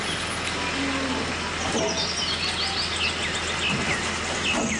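Rear-loader garbage truck's engine running at idle, a steady low hum with street noise, while birds chirp from about two seconds in.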